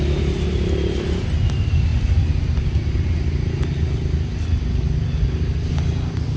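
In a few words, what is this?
vehicle engine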